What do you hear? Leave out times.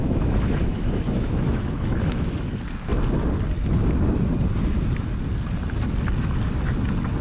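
Wind rushing over an action camera's microphone as a mountain bike descends a dirt trail at speed, with tyres rolling on dirt and frequent knocks and rattles from the bike over bumps.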